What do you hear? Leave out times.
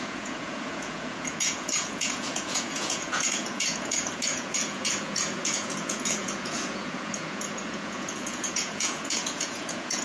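Metal spoons clinking and scraping against ceramic mugs while crushed Oreo cookies are mashed and stirred into milk. The clinks come fast and in runs.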